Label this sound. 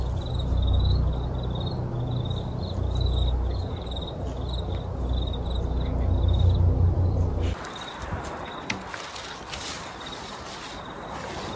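insect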